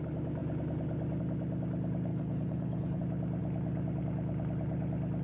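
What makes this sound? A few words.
car exhaust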